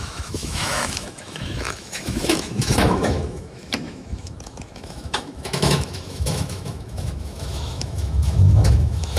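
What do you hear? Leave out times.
Scattered knocks and clunks from a floor jack and a fuel tank being handled under a truck, with low, indistinct talk.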